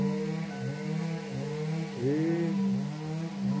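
A small engine running and being revved up and down again and again, each rev a rise and fall in pitch.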